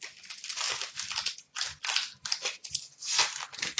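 Crinkling and rustling of a clear plastic wrapper or card sleeve being handled, in many short irregular crackles.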